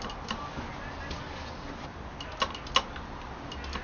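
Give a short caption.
Irregular light clicks and taps from hands working on a motorcycle's handlebar fittings: cable ties and a plastic handguard.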